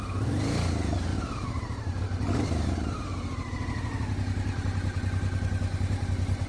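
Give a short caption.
Honda XRV750 Africa Twin's 750 cc V-twin engine idling, with about a dozen quick throttle blips that rev it up and let it fall back to idle.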